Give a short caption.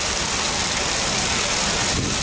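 Iron ore crushing and screening plant running, heard in cut sections.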